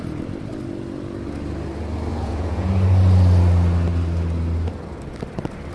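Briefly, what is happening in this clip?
Road traffic: several motor vehicles pass close by one after another, their engines rising and falling in pitch over steady road noise.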